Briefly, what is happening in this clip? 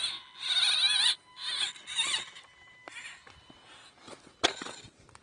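Axial SCX24 micro RC crawler's P90 motor and gears whining in three short throttle bursts as it crawls over rocks, the pitch wavering up and down. Quieter clicks and scrapes follow.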